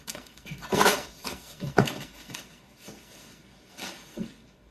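Cardboard packaging and mailers being handled: irregular rustles and knocks, loudest about a second in, dying away toward the end.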